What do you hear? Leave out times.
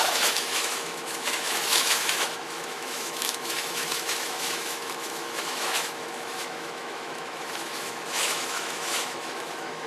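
Plastic bubble wrap crinkling and rustling as wrapped CB radios are handled and unwrapped, with scattered crackles and taps.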